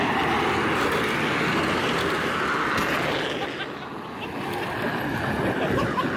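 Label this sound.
toy car wheels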